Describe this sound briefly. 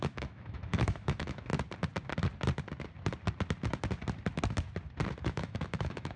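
Aerial fireworks in a final barrage: rapid, overlapping shell bursts and crackle, one on top of another with no let-up.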